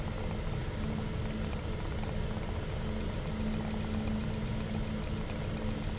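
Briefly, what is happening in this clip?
The machine that mixes mistletoe summer and winter juices for Iscador concentrate running with a steady hum.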